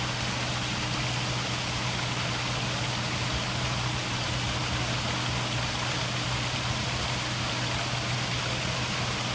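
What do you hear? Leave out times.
Water of a man-made stone waterfall fountain splashing down over stacked rock blocks, a steady even splashing that does not change.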